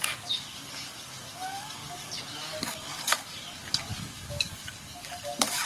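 Sharp clicks and scrapes of a utensil against a metal mixing bowl and plate as noodle salad is scooped and served, with short bird calls in the background.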